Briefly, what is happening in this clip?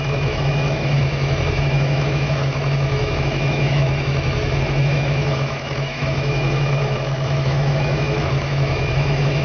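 Electric hand mixer creaming butter and sugar in a glass bowl: a couple of short clicks.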